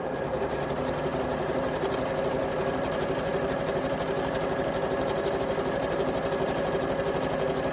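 Janome electric sewing machine stitching a straight seam at a steady speed through two layers of quilting cotton.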